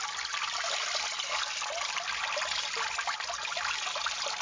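Steady trickling of running liquid.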